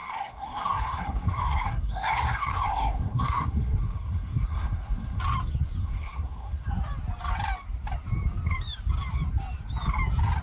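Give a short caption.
A flock of common cranes calling in flight: many overlapping trumpeting calls at once, over a low rumbling noise.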